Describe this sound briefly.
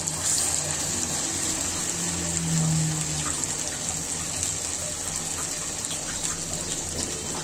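Piaju (lentil fritters) deep-frying in hot oil in a karahi.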